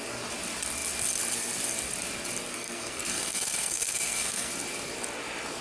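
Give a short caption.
Vacuum cleaner running with a steady high whine.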